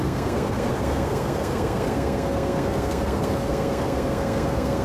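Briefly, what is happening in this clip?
Steady engine and airflow noise inside the cargo hold of a military transport aircraft in flight: a loud, even roar over a low drone, with a thin steady whine held through it and a few faint clicks.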